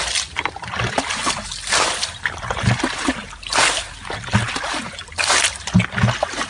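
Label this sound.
mud splashing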